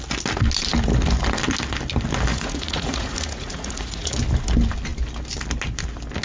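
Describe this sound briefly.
Blocks of dyed gym chalk being crushed and crumbled, making a run of irregular crunches and crackles with louder clusters now and then.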